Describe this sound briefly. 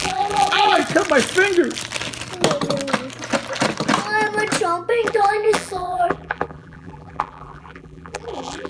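A young child's voice talking, over the crinkle of plastic bags being handled as toy pieces are taken out.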